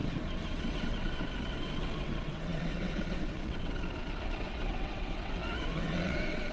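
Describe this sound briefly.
Traxxas TRX-4 Defender RC crawler's electric motor and geared drivetrain whining, the pitch rising and falling again and again with the throttle.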